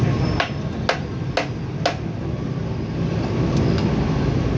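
Hammer striking the cast casing of a Mazda 3500 manual gearbox: four sharp metal clanks about half a second apart, knocking a front plate loose, over a steady low rumble.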